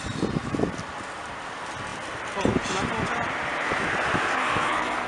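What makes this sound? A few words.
voices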